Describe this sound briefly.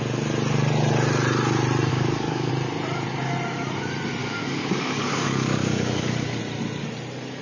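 Motorcycles passing on the road, engines droning.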